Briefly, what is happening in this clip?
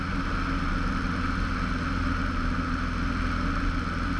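Cessna 150's four-cylinder Continental O-200 engine and propeller running steadily during the climb-out after takeoff. Heard from a camera mounted outside in the airstream, with a steady rush of wind over it.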